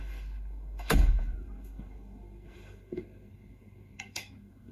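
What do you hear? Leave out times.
Footsteps and small handling knocks.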